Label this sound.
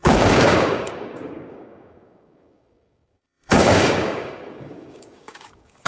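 rifle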